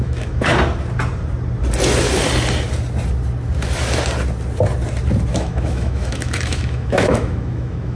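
Cardboard boxes and packaged parts being handled on a steel workbench: rustling and sliding, a few light knocks, and one sharp knock about 7.1 seconds in, over a low steady hum.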